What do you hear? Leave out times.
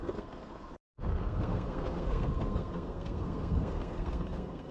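Wind rushing over the microphone of a moving electric bicycle.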